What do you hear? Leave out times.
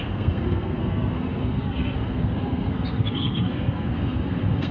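Outdoor ambience: a steady low rumble, with a few faint, short bird chirps.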